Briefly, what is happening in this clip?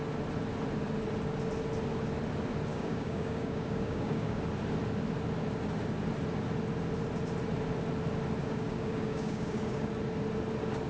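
Inside a route bus on the move: steady engine and road noise.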